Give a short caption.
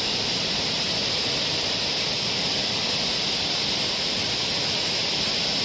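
Loud, steady rushing of water forced out under a dam's spillway gate that is raised only one foot, showing the great pressure of the full reservoir behind it.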